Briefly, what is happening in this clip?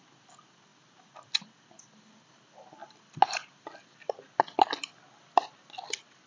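Two people eating with spoons from plastic bowls: sharp clicks and scrapes of the spoons against the bowls, with chewing.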